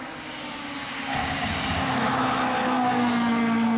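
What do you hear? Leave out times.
Naturally aspirated racing engine of an Opel Kadett hillclimb car at high revs. It holds steady.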